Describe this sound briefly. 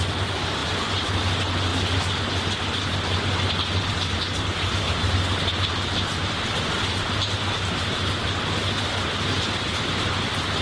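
Steady rain falling on tree leaves, grass and garden plants: an even hiss of rainfall with drops pattering nearby.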